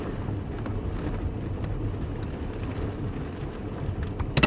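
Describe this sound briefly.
Car driving on wet road, heard from inside the cabin: a steady low rumble of engine and tyre noise, with scattered light ticks of rain on the windshield.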